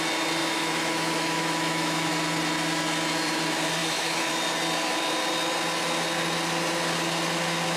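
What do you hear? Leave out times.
Benchtop thickness planer running steadily.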